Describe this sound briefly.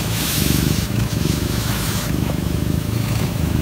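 Domestic cat purring while being stroked on the head: a faint, low rumble that swells and eases with each breath.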